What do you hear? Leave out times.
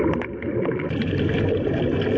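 Steady rushing and gurgling of water picked up by an underwater camera while divers swim over a reef.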